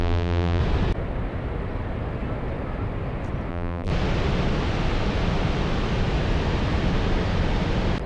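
Steady rushing roar of Niagara Falls' falling water, a dense noise heaviest in the low end. Its level changes abruptly about a second in and again about four seconds in.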